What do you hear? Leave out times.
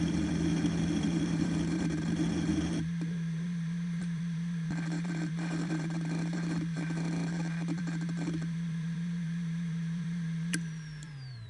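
Fujitsu MAY2073RC 10,000 rpm 2.5-inch SAS enterprise hard drive.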